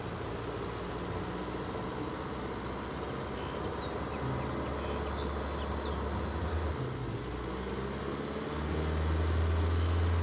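Heavy diesel trucks driving by: a steady low engine drone that grows louder in the last few seconds.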